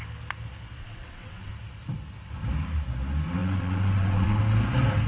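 NSU TT's air-cooled four-cylinder engine idling, then revved up from about two seconds in, the pitch climbing and held high as it builds revs for the launch off the start line. Two sharp clicks near the start.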